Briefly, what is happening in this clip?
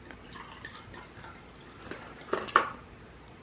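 Light clinks, taps and dripping liquid from kitchen cooking work.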